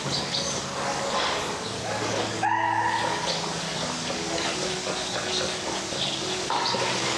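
A dog barking: one sharp bark about two and a half seconds in and a shorter one near the end.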